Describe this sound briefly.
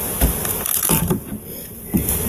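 Handling noise: rustling and scraping as the bee package is worked on, with a few short sharp clicks.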